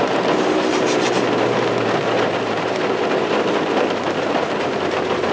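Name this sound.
siren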